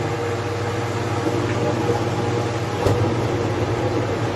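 Room air cooler's fan running at speed: a steady motor hum with a rush of blown air. The cooler is running dry, with no water in its tank yet. A brief light knock comes about two and a half seconds in.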